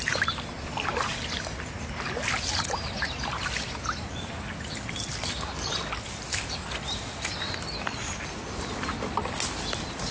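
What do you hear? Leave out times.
Outdoor ambience with a steady low wind rumble.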